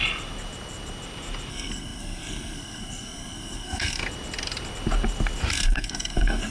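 Scattered scuffs, scrapes and clicks of boots and riding gear on rocky dirt, with a sharp click about five and a half seconds in. No engine is running.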